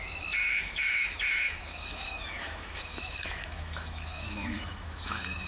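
Birds calling repeatedly: high chirps and short falling whistles, loudest in three harsh calls about a second in, over a steady low hum.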